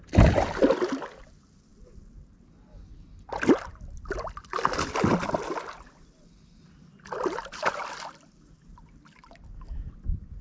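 A hooked peacock bass thrashing and splashing at the water surface beside a kayak as it is reeled in, in four separate bursts of splashing over several seconds.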